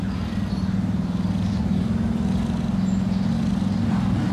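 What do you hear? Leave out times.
Kitten purring steadily, a low continuous rumble.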